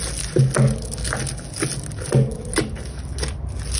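Costume-jewellery beads and chains clicking and rattling against each other as a tangle of faux-pearl and bead necklaces is picked through by hand. A handful of short sharp clacks, the loudest about a second in and again a little past two seconds.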